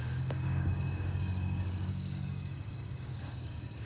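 Low, steady engine rumble of a vehicle, swelling slightly about a second in and easing off toward the end.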